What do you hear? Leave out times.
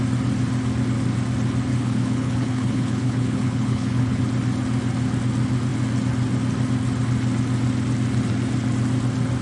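Steady low hum of a kitchen exhaust fan running.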